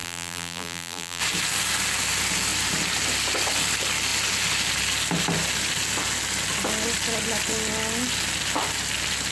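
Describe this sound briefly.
Diced tomatoes sizzling steadily in hot oil in a nonstick frying pan as they are stirred, with scattered clicks of the utensil against the pan.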